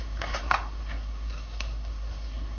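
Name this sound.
table tennis blade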